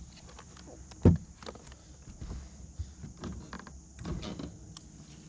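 Knocks and thumps on a fishing boat's deck as someone moves about on it, with one sharp knock about a second in and softer knocks and rustling after.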